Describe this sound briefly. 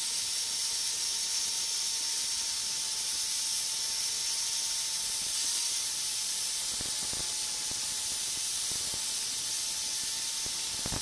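Angle grinder running at steady speed with its abrasive disc grinding rust off an old steel knife blade: a steady high-pitched hiss over a constant motor whine, with a few faint scrapes.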